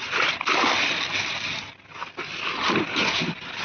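Soft, irregular chewing and crunching noises from someone eating.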